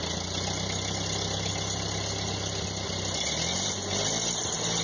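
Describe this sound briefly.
Ford 8N tractor's four-cylinder gasoline engine running steadily while pulling a roped-up rose bush out of the ground, its pitch rising and falling a few times.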